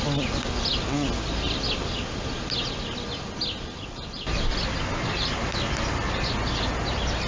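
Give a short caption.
Outdoor ambience of a blossoming tree: insects buzzing, with many short, high bird chirps throughout and a low background rumble.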